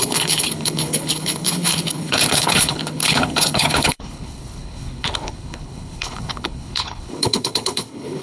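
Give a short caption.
Cordless DeWalt power tools fastening into a steel fence post bracket.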